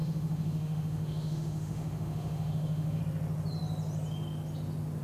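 Small birds chirping now and then over a steady low drone that pulses quickly throughout.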